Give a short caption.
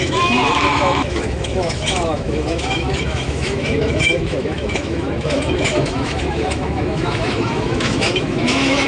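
A sheep bleating.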